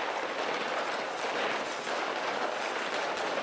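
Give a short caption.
Fireworks going off in a dense barrage: many aerial shells and bangs overlapping one after another with hardly a gap, through the whole stretch.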